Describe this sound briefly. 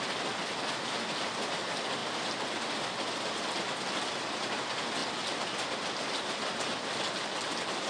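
Steady rainfall: an even, unbroken hiss of many drops that does not let up or change.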